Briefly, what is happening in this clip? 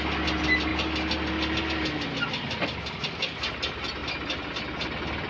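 New Holland 55-56 tractor's diesel engine running steadily with the Tümosan S690 baler hitched behind, heard from inside the cab, with a steady whine over the engine.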